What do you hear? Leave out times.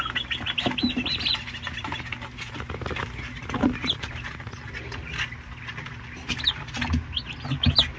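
Young quail peeping and chirping, many short high calls one after another, with scattered sharp taps and a faint steady low hum underneath.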